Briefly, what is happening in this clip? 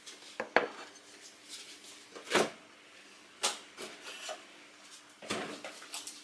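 Ceramic plate and dishes being handled and set down on a wooden table: a string of separate clinks and knocks, a dozen or so, spaced irregularly.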